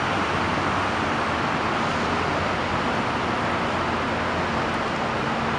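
Steady wind, an even rushing noise with no distinct events.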